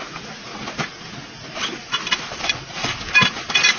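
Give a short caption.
Camping gear being unpacked by hand: a nylon tent bag and tent fabric rustling, with a few sharp clicks and knocks.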